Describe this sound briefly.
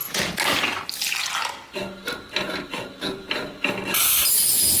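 Household objects played as percussion in ensemble.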